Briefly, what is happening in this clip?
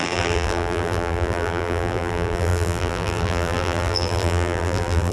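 Steady roar of a gas-fired glory hole, the glassblowing reheating furnace, running with its door open.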